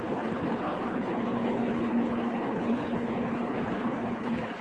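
Shinkansen Class 923 'Doctor Yellow' inspection train running into the station. It makes a loud, steady rush of wheel and air noise with a steady low hum, and the deepest rumble drops away near the end.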